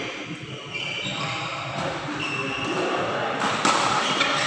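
Badminton rally on an indoor court: shoes squeaking on the court mat and rackets striking the shuttlecock, with a sharper hit a little under four seconds in.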